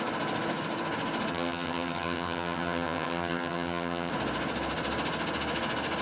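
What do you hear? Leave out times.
Mobile stone crushing and screening plant running: a steady, dense machinery drone of engines, conveyors and the vibrating screen.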